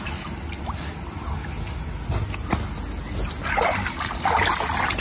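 Water splashing and sloshing in a shallow inflatable paddling pool as a hand splashes toward a wading dog, starting about three and a half seconds in, over a low steady rumble.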